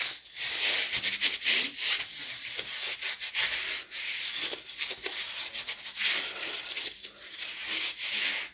Sound effects > Human sounds and actions
HMNSkin-Samsung Galaxy Smartphone Scrubbing, Skin, Brush Nicholas Judy TDC
Scrubbing skin with a brush.